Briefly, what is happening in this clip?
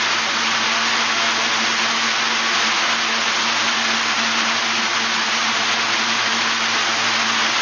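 An R160 subway train standing at the platform with its doors open, giving off a steady hum with a few held tones under an even hiss, unchanging throughout.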